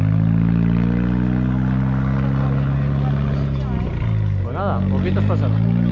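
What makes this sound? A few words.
race car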